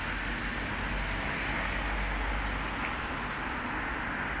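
Steady outdoor street ambience: a low rumble with an even hiss, typical of distant road traffic, and one faint click about three seconds in.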